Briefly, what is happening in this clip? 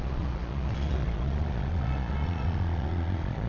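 Busy road traffic: a steady rumble of cars, buses and trucks running past.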